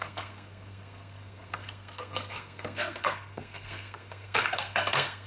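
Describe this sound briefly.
Scissors snipping through a folded paper card in a series of irregular cuts, with the card rustling as it is handled.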